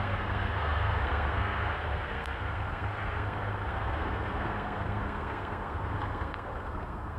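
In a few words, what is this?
traffic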